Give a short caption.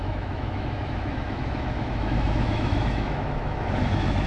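BR Class 47 diesel locomotive with its Sulzer twin-bank twelve-cylinder engine, approaching under power and growing steadily louder. It passes close by with a high whine rising in pitch and the engine note dropping as it goes past.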